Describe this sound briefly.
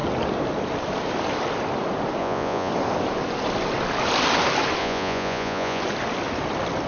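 Sea surf washing onto a beach.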